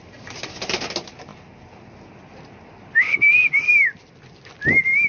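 A person whistling two long, clear notes a second or so apart, each held steady with a slight waver and dropping at the end, to call caged pigeons. A short rustle comes just before the whistles.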